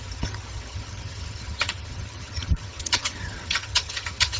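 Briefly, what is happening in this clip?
Computer keyboard being typed on: a run of faint, irregular key clicks over a steady low hum.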